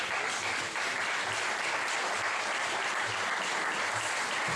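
Audience applauding, breaking out at the start and keeping up steadily.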